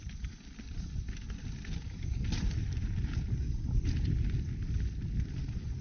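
Pivot Firebird 29 mountain bike riding a rough dirt trail: wind rumbling on the microphone, with tyres on dirt and rock and scattered clicks and rattles from the bike. It grows louder about one and a half seconds in.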